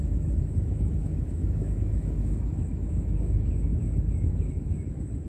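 Steady low rumbling noise with no clear pitch, and a quick run of faint, short, high downward chirps about two-thirds of the way through.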